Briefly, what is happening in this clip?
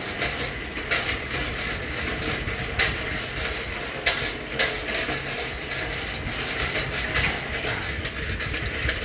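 Bicycle being ridden along a paved path: the bike rattles and clicks irregularly over a steady rush of tyre and air noise.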